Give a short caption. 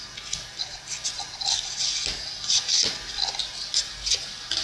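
Playing cards handled on a wooden tabletop: a run of sharp snaps and taps as cards are picked up, flicked and put down, with soft brushing between.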